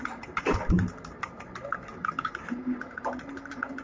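A spoon stirring fast in a small steel tumbler, ticking against the metal sides many times a second with a light metallic ring. Two heavier knocks of the cup or spoon come in the first second.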